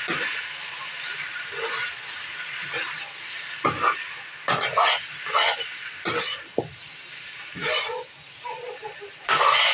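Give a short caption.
Wheat-flour dumplings frying in a metal kadai, the oil sizzling while a metal spoon scrapes and clicks against the pan as they are stirred.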